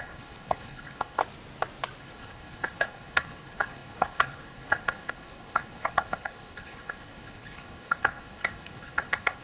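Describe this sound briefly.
American three-toed woodpecker pecking at ponderosa pine bark as it forages.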